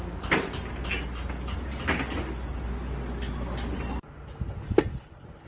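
Construction-site noise: a machine engine runs steadily with a few knocks over it, then cuts off suddenly to a quieter background with a couple of sharp metallic clanks.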